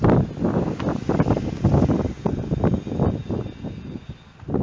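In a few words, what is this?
wind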